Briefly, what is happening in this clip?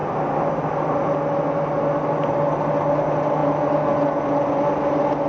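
Fertilizer pellet production line running: electric motors, conveyor and pellet machine giving a steady, loud machinery din with a constant low hum.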